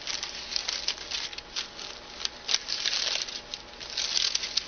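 Thin Bible pages rustling and crinkling as they are leafed through, a run of short crackly rustles.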